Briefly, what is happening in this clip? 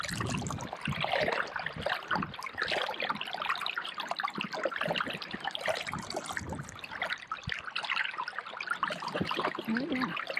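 Water trickling and splashing close to a kayak, a continuous run of small drips and splashes.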